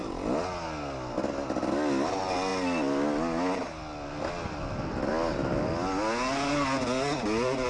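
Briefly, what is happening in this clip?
Yamaha YZ250 two-stroke dirt bike engine revving up and falling back again and again as it accelerates and shifts.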